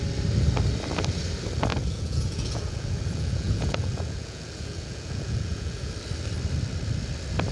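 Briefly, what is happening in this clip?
Honda CB150R single-cylinder motorcycle under way.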